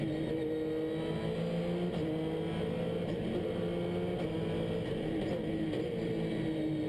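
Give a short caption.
Dacia Duster No Limit race car's engine running hard under full throttle, its pitch climbing and dropping again and again as it shifts gears up the hill climb. The sound jumps abruptly a few times where the footage is cut.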